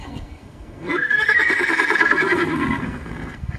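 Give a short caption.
A horse whinnying.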